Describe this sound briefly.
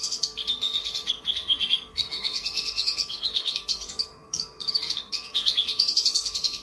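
Javan bush lark (branjangan) singing a long, fast run of quick chirping notes that sweep up and down in pitch.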